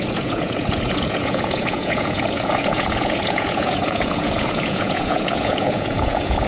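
Beaten egg poured into hot oil in a wok, frying with a steady sizzle and fine crackling.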